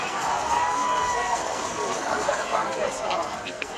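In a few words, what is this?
crowd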